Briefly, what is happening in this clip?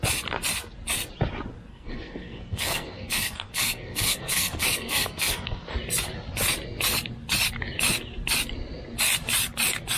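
Aerosol spray-paint can sprayed in many quick, short bursts, each a sharp hiss, in groups separated by brief pauses. The can is putting a coat of primer on a metal part.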